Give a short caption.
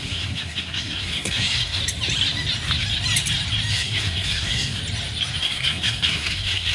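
Outdoor forest ambience: a steady high buzzing chorus with a few short bird chirps, over a low rumble.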